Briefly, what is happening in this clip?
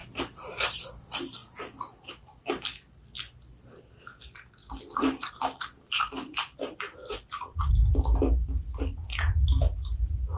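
Close-miked eating sounds of someone chewing kottu, a dish of chopped roti and vegetables, taken by hand.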